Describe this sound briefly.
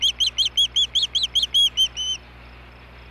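Osprey calling: three series of rapid, repeated high whistled chirps.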